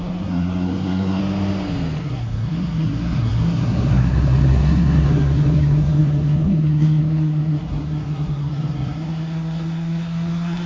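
A motor running steadily with a low hum. Its pitch drops about one and a half seconds in and then holds, growing a little louder in the middle.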